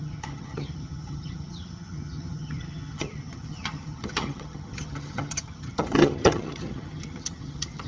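Scattered light clicks and knocks of tools and multimeter test leads being handled, over a low rumble; the loudest knocks come about six seconds in.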